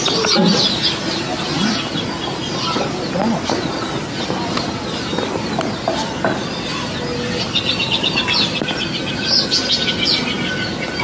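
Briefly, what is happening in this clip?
Background birds chirping, many quick high chirps without pause, with a few sharp knocks along the way.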